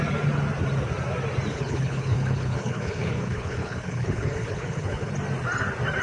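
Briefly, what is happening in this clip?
Distant paramotor engine running with a steady low drone as the craft flies away.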